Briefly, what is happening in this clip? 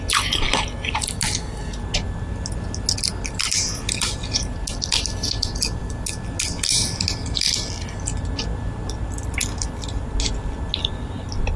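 Close-miked chewing and biting of steamed lobster meat.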